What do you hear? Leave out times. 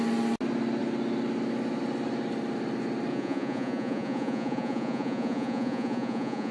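Hydraulic pump unit of an Enerpat T200XL metal baler running with a steady, pitched hum while it presses scrap radiators.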